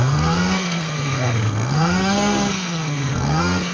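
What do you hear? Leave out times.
Small two-stroke engine of a 25 cc Shindaiwa 250 brush cutter, revved up and down by hand about a dozen times in a row, with one longer hold at high revs.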